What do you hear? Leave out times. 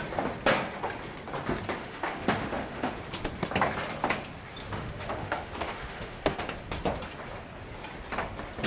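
Hailstones and rain hitting a corrugated metal roof: a constant hiss with many sharp, irregular clicks and bangs of stones striking the sheets.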